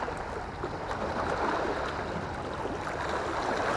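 Sea water washing and splashing against the rocks just below, with wind on the microphone; the wash grows louder near the end.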